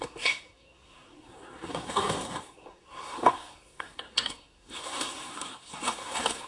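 Loose steel machine parts clinking against each other and the box as they are handled and lifted out, with a few sharp clinks among bursts of scraping and rustling from the cardboard and polystyrene packing.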